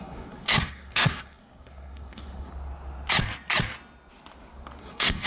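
G&G PCC9 airsoft electric gun firing semi-automatic shots: two about half a second apart, two more a couple of seconds later, then a quick string of three or four near the end.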